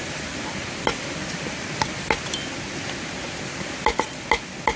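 Meat cleaver chopping raw chicken feet on a wooden chopping board: sharp single knocks, a few spaced apart, then a quicker run of four near the end.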